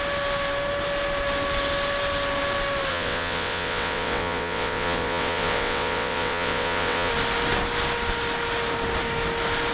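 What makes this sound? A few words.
RC plane motor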